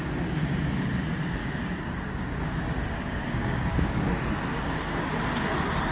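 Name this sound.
road traffic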